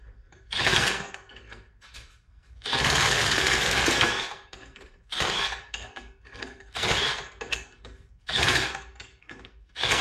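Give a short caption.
Small Poulan Pro leaf blower two-stroke engine running on nitromethane RC car fuel, revving in a series of short bursts with quieter gaps between.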